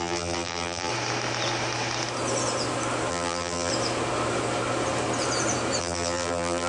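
Outdoor ambience: a steady low hum under a hiss, with clusters of short high chirps coming and going from about two seconds in.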